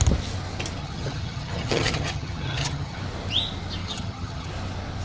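A V-tool chisel cutting into basswood by hand: a few short, faint scrapes and clicks. A single short rising bird chirp comes about three and a half seconds in, over a low steady outdoor background.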